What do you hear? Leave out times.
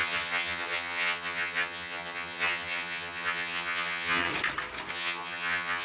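A flock of pigeons pecking grain off flattened cardboard: a dense, irregular patter of quick taps.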